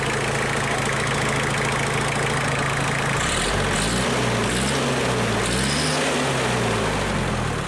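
ISEKI 5470 tractor's diesel engine running at idle. About halfway through, its speed rises and falls twice.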